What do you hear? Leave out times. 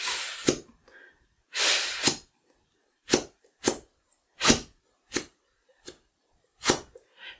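A flutist blowing hard puffs of air through her lips without the flute, each stopped suddenly by the tongue, as practice for the flute tongue ram.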